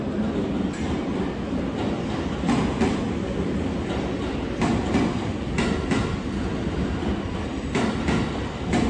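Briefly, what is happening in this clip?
Electric train running past at close range.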